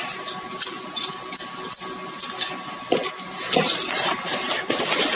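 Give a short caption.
Small metal clicks of a screwdriver and loose screws being handled while the pump's cover screws are taken out: about eight sharp, irregular clicks.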